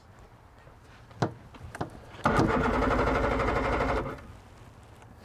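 A click, then an outboard motor's electric starter cranks the engine for nearly two seconds and stops without the engine firing. The boat's battery is dead and the motor is being jump-started.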